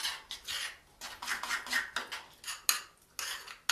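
A spoon scraping and clinking around a bowl as a thick nut butter mixture is stirred, in quick irregular strokes.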